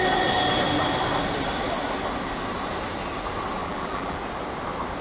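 Passenger train running past on the rails and drawing away, its wheel and rail noise fading steadily. High wheel tones die out in the first second or so.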